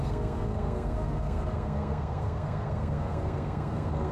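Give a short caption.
Passenger train running past at close range with a steady low rumble.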